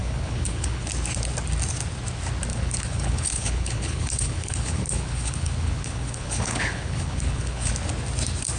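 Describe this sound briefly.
A cat's tongue licking sticky packing tape on a cardboard box.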